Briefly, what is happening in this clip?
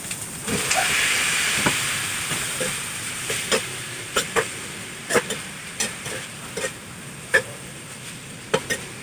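A metal spoon stirs and clinks against an aluminium pan of frying onion, ginger and green chillies.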